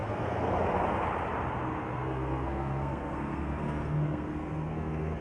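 Street traffic noise with a motor vehicle's engine hum; one vehicle passes with a swell about half a second in.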